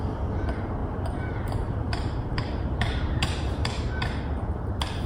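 Small paint roller being worked back and forth in a plastic paint tray to load it with paint, giving a run of short clicks and ticks from about a second in, over a steady low hum.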